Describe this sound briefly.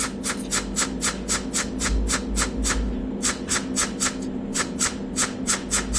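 Cold welding machine's tungsten-electrode torch firing rapid pulsed micro-arc weld spots, each a sharp crackling tick.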